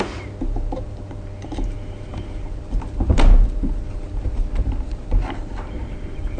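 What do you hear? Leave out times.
Hand screwdriver driving screws into stacked metal ballast weights.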